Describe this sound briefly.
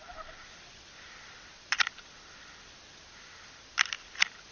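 Sharp underwater clicks and taps picked up through an underwater camera housing.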